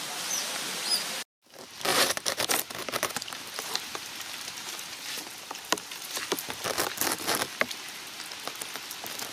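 A steady hiss that cuts off abruptly about a second in. Then an irregular patter of sharp little ticks and clicks, dense for several seconds and thinning out after that.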